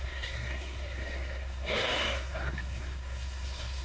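A pause in a man's talk: a steady low hum, and about two seconds in a single short, audible breath.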